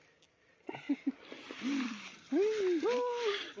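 About a second of near quiet, then a man's voice talking and making drawn-out exclamations.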